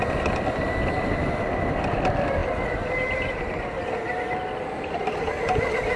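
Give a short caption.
Indoor racing go-karts' electric motors whining at speed, several tones gliding up and down as the karts accelerate and brake through the corners.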